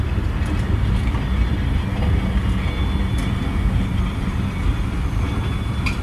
Kingston ACT, Australia - Christmas Party Train Arriving
15.12.2013 ARHS ACT ran a special Christmas party train from Canberra to Tarago and back.Here it is arriving back at Canberra station led by locomotives 4403, FL220 and 4807. The sounds of the disco carriage can be heard going past as can the generator mounted in a container as the rear of the train comes to a stand before the Zoom H4n.